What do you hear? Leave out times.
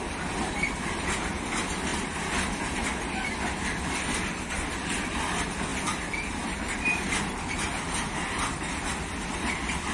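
Train running past on the rails: steady wheel noise with many small clicks of the wheels over the track.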